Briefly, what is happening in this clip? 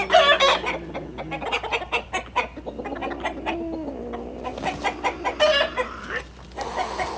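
Rooster clucking agitatedly in rapid runs.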